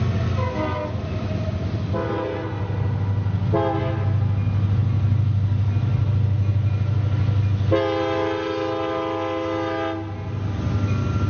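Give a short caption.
CSX diesel freight locomotive horns sounding a long series of chorded blasts, some long and some short, for a grade crossing.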